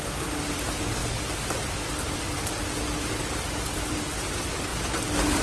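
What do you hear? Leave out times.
Steady rain falling, an even hiss, with a steady low hum underneath.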